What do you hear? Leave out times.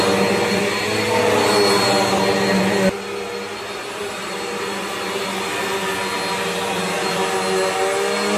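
Bissell PowerForce Helix (12B1) bagless upright vacuum, with its 10-amp motor, running while it is pushed back and forth over thick carpet. The motor's pitch wavers up and down with the strokes.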